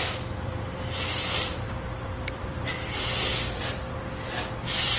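A man breathing hard and loudly, four hissing breaths about every one and a half to two seconds, while his mouth burns from habanero peppers.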